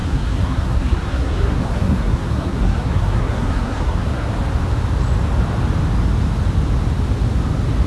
Park Sorghvliet, Den Haag, Nederland - Park Sorghvliet (1/2)
Binaural recording in Park Sorghvliet, The Hague. A park with a wall around it. But city sounds still come trough.
The Hague, The Netherlands, June 2014